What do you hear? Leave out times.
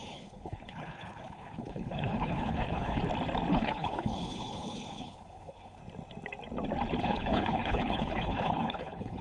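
Scuba diver's regulator breathing underwater.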